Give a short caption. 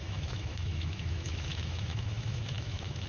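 Battered onion ring fritter frying in shallow oil in an aluminium pan: scattered small crackles and pops over a steady low rumble.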